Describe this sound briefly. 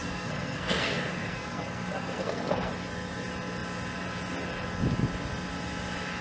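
Steady machine hum with a whine, with occasional knocks and rattles of coal as buckets of coal are lifted and tipped onto a steam locomotive.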